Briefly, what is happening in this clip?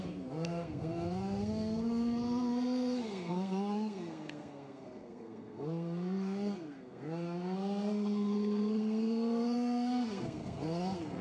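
HPI Baja 5SC RC truck's small two-stroke gasoline engine, with a chainsaw-like buzz.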